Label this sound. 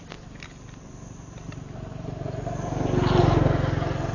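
vehicle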